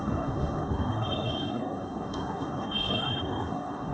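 Pen writing on paper against steady room hiss, with two brief high squeaks, about one and a half seconds in and about three seconds in, the second the louder.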